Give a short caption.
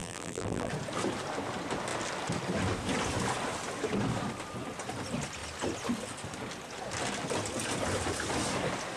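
Wind rushing over the microphone on an open boat at sea, with choppy waves splashing and slapping irregularly against the hull.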